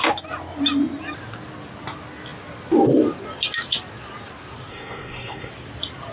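Crickets chirping steadily in a high, even pulse, with a few sharp clinks of crockery, the loudest about three and a half seconds in.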